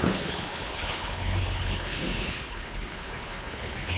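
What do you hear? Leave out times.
City street traffic, with several motor vehicles passing one after another.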